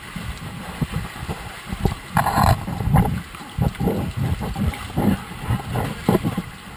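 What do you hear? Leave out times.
Feet wading through shallow, muddy stream water: irregular splashing steps.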